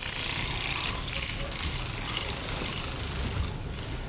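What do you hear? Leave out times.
Mechanism of a moving butterfly cat toy running, a steady whirr full of fast fine clicking, with a couple of louder knocks.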